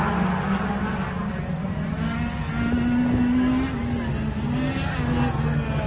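A pack of National Hot Rod race cars lapping an oval, several engines running hard together, their pitches rising and falling.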